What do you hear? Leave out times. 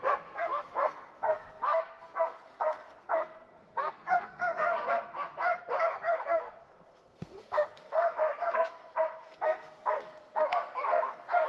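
A pack of Laika hunting dogs barking rapidly and without let-up, baying a moose that they are holding in place.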